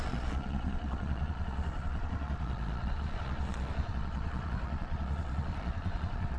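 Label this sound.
motorcycle engine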